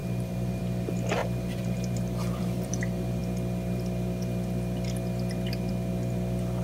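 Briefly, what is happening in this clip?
Steady low electrical hum from running aquarium equipment, made of several held tones.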